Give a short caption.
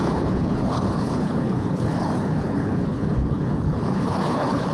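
Sea waves breaking on a beach.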